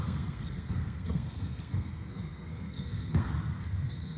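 Volleyballs being hit and bouncing on a gym floor: a sharp smack right at the start and another about three and a half seconds in. Between them, athletic shoes squeak on the court.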